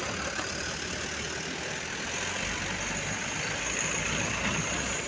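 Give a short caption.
Mitsubishi Fuso light box truck's diesel engine running as the truck crawls slowly past at close range.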